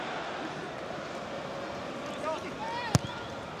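Football stadium crowd noise, a steady murmur with a few individual shouts from the stands. About three seconds in comes a single sharp thud of the ball being struck for a cross.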